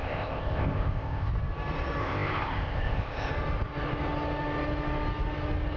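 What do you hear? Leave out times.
Freightliner Class 70 diesel locomotive passing at the head of a container freight train, its engine running under power with a steady low drone and several high, steady whines over it.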